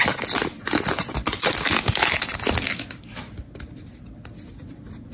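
Foil wrapper of a hockey card pack being torn open and crinkled, a quick run of sharp crackles that stops about three seconds in.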